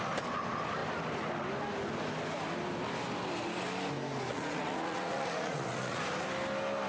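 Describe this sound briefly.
Several winged dirt-track race car engines running together, their pitch rising and falling over and over as the cars accelerate through the turns and pass by. The sound stays loud, with the engines overlapping the whole time.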